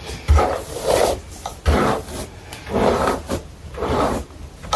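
A paddle hairbrush drawn through dry, unbrushed hair: about six soft swishes, roughly one a second.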